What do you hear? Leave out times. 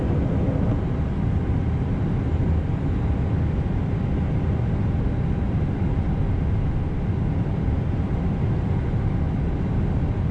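Steady low rumble of an Airbus airliner taxiing onto the runway, heard inside the cockpit, with a faint steady whine throughout.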